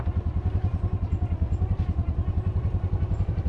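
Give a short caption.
Engine of a truck loaded with acacia logs working under load on a muddy uphill dirt track.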